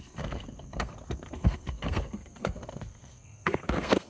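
Irregular knocks, clunks and rustles of handling as a car's front seat is pushed forward, with no motor running.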